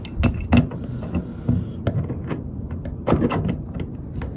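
Adjustable steel wrench clicking and knocking against the metal case nut and stainless dispenser pan as it is seated and turned counterclockwise to loosen the nut. Several separate sharp clicks, with a quick cluster about three and a half seconds in.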